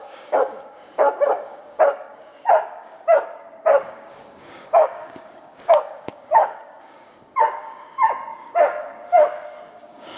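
Hunting laika barking in an even, steady series of short sharp barks, about two a second, at the fir where the tracked animal's trail climbs the tree.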